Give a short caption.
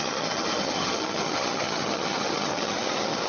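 Steady cockpit noise of an aircraft on final approach.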